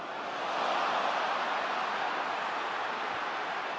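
Football stadium crowd noise, swelling about a second in and staying up as an attacker dribbles through the defence toward goal.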